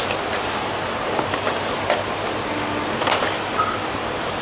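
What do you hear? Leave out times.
A few short, sharp clicks, such as a tool or pot being handled.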